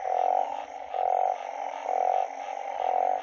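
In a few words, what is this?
frog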